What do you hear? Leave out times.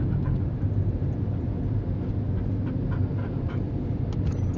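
Steady low hum of the car heard from inside its cabin, with a blue heeler (Australian cattle dog) panting and giving a few short whines.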